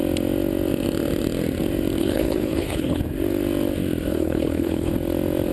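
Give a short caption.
Yamaha TT-R125's single-cylinder four-stroke engine running while being ridden, its pitch rising and falling as the throttle opens and closes. A few knocks and rattles come through from the bike over the rough trail.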